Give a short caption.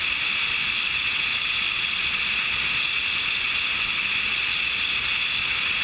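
Steady in-flight noise of a small airplane heard from a camera mounted on its wing: an even, unchanging rush of airflow and engine noise, mostly a high hiss.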